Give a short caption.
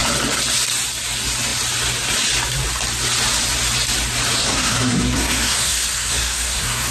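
Sponge being squeezed and dipped in a bucket of sudsy pine-cleaner water: water trickling and splashing back into the bucket.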